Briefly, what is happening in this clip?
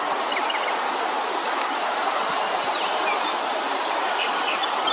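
Steady outdoor background noise beside a reedy pond.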